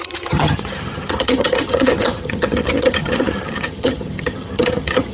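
Irregular light clicks and taps of metal on metal as a brass rod is set into a mini lathe's chuck and the chuck jaws are worked by hand.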